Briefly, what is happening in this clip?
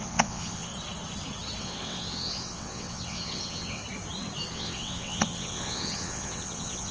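A steady high-pitched insect chorus.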